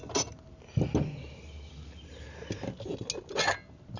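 Small metallic clicks and clinks of a nut driver, screws and the metal rear end cap of a pool pump motor as the cap is unscrewed and lifted off, with a duller knock about a second in.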